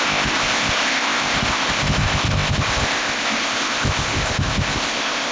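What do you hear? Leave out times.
Mountain stream cascading down a rocky gorge: a steady rush of falling water.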